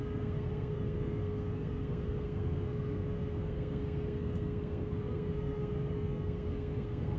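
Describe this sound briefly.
Airbus A319 cabin noise heard from inside.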